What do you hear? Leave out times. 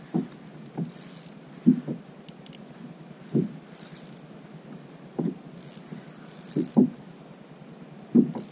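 Small waves slapping against a plastic kayak hull.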